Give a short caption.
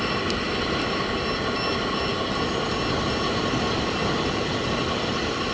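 Diesel engines of mobile cranes running steadily on a construction site, a continuous rumble.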